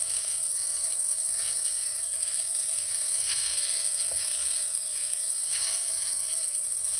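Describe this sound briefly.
Flour-dredged Black Sea gobies sizzling in oil in a frying pan, a steady hiss with crackling.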